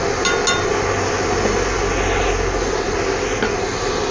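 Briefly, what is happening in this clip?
Handheld propane torch burning with a steady rushing noise as its flame melts scrap metal in a steel bowl.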